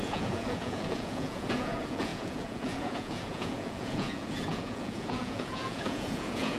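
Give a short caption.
Steam-hauled passenger train running over jointed track, heard from an open carriage window: a steady rumble with wheels clacking over rail joints.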